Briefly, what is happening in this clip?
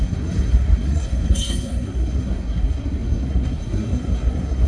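Freight cars of a mixed freight train rolling past, tank cars and boxcars: a steady low rumble of wheels on rail.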